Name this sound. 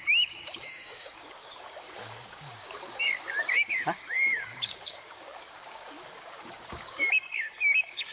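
wildlife calls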